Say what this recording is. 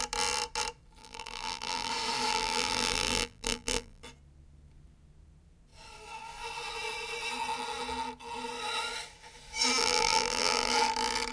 Cello bow + muted ukulele 1
A poor little ukulele being abused by a cello bow. The strings were muted with some paper in order to achieve lots of unpleasant sounds.